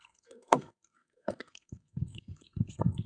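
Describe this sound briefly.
Cats chewing raw meaty bones.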